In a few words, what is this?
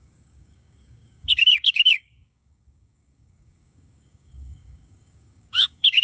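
bulbul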